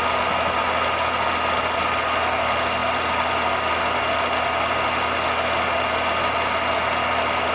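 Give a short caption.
Steady mechanical running noise: a constant hiss with a few fixed hum tones, unchanging throughout, with no bangs or other events.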